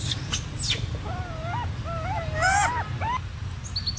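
Golden snub-nosed monkeys calling: a run of short, wavering whining calls that rise and fall in pitch, starting about a second in, with a few thin high squeaks near the start and near the end, over a low steady hum.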